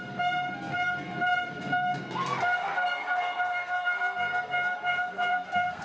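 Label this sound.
horn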